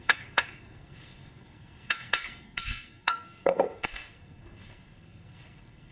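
Sharp metal clinks and knocks as machined steel bearing housing halves and a cylindrical tool are handled and set down on a board: two quick clicks, then a run of clinks with a short metallic ring, and a couple of heavier knocks about three and a half seconds in.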